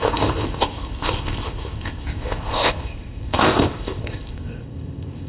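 Handling noise: scattered rustles and light clicks from a clear plastic packaging bag and parts being moved about, with one sharper knock a little past halfway.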